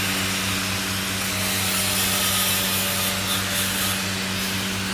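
Steady workshop background noise: a low, even electrical hum with a hiss over it. It drops out for an instant at the very end.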